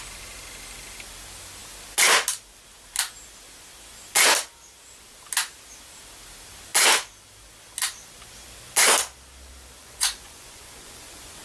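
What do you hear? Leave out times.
Sig Sauer P226 CO2 blowback air pistol firing .177 pellets.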